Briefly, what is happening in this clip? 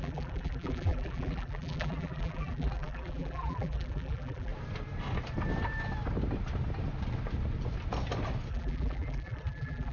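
Steady low rumble of a small fishing boat's engine, with frequent clacks and knocks from a crab pot being handled on deck and king crabs being sorted.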